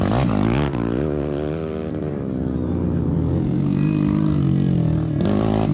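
Motocross bikes racing through a dirt berm turn, engines revving with their pitch rising and falling through the corner. A second bike comes through loudly near the end.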